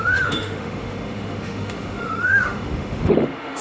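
A bird's whistled call, a short note that rises and then falls, heard twice over a steady background hush, with a few knocks near the end.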